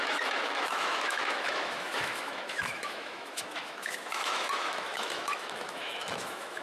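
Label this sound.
crowd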